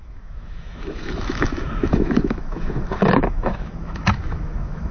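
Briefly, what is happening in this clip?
Handling of a plastic food box and plastic jar.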